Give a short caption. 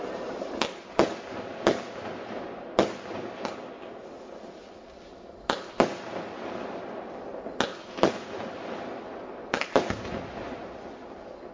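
Aerial fireworks bursting in the sky.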